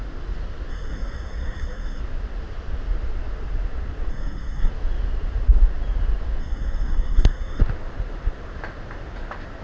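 Uneven low rumble of handling and wind on a hand-carried camera's microphone while walking along a steel-grate suspension bridge. A sharp click comes about seven and a half seconds in, with a fainter one just after.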